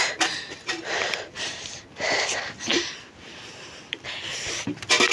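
Breathing close to the microphone: a few irregular breathy puffs about a second apart, with a short sharp click about two and a half seconds in.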